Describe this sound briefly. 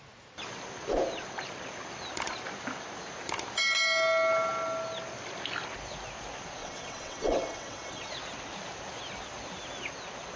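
Forest ambience with a steady high insect hum and faint bird chirps.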